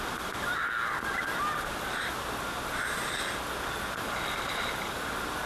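Shallow water rushing steadily over rock as feet wade and slosh through it, with a few sharp little splashes. Short harsh calls stand out about a half, one and a half and two and a half seconds in.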